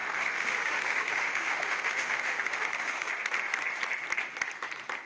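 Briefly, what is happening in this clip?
Audience applauding, many people clapping at once.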